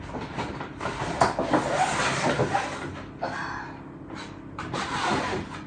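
Stiff paper shopping bag rustling and crinkling as it is handled and a box is pulled out of it, with a few sharp taps among the rustle.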